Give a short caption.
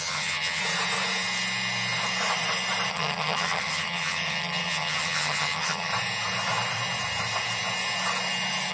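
Straight die grinder with a polishing wheel running steadily against a chromed hydraulic cylinder rod as the rod is polished.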